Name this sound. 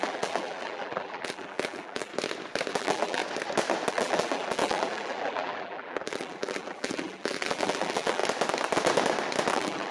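fireworks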